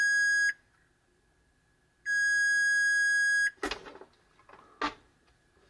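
Capacitor Wizard ESR meter beeping: two steady high-pitched beeps, each about a second and a half long, as its probes touch a capacitor under test; the freshly repaired meter is responding again. A few sharp clicks follow in the second half.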